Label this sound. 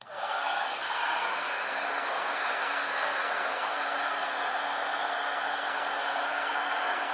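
hot-air blower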